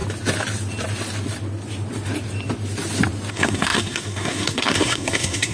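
Clear plastic blister packaging of a pastry syringe crackling in a gloved hand as the card is handled and turned over, with a cluster of sharper crackles about three and a half seconds in and again about four and a half seconds in, over a steady low hum.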